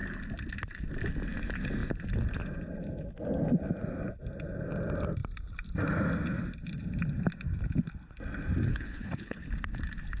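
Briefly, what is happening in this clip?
Muffled underwater sloshing and rumbling picked up by a camera in a waterproof housing, with scattered knocks.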